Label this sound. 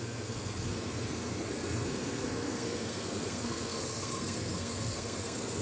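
train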